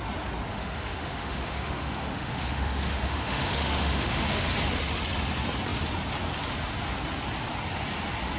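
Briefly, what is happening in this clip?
Road traffic.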